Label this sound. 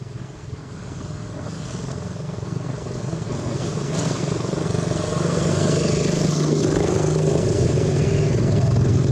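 motorcycle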